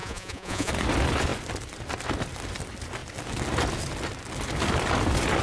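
Strong wind buffeting a tent, the fabric flapping in many quick snaps over a low rumble of wind on the microphone. Gusts swell about a second in and again near the end.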